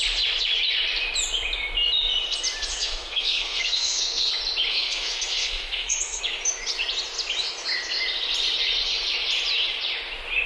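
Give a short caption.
A dense chorus of many songbirds singing at once, with quick overlapping chirps and trills that never pause.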